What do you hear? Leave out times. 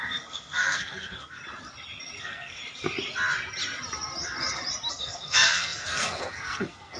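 Birds calling.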